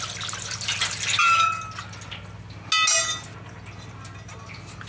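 Goose juices poured from a stainless-steel pot over a roasted goose in its roasting pan, liquid splashing for about two seconds. Then two ringing metal clinks of pot against pan or rack, the louder about three seconds in.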